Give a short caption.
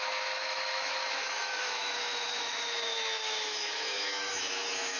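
Scattered knocks and clicks as a pistol magazine is clamped into a bench vise.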